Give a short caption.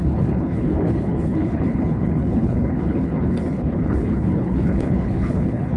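Steady engine and road noise of a vehicle driving along a highway.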